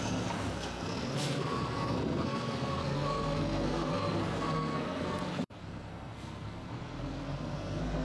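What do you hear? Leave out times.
LNG-converted 1994 WhiteGMC WX-64 garbage truck engine running steadily.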